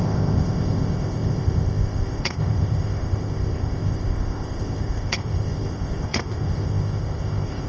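Steady low hum and hiss of room or machine noise, with three sharp computer-mouse clicks, the last two about a second apart.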